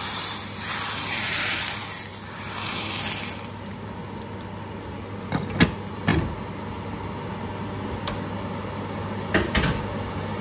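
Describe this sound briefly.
Hot oil tempering with mustard seeds crackling in a small tadka pan.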